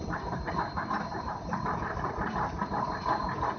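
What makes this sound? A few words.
steam engine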